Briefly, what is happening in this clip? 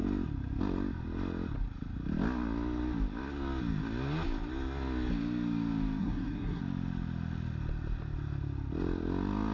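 Motocross bike engine heard from on board, revving up and falling off again and again as the rider opens and closes the throttle through the turns and straights of a dirt track.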